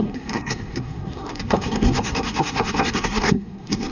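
Rapid back-and-forth scraping of a metal hand tool on the rusty brake pipe union at the flexible brake hose, cleaning rust and grime off the fitting before it is undone. The strokes come thickest in the middle, stop for a moment and start again near the end.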